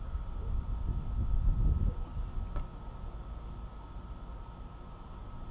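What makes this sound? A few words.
rumble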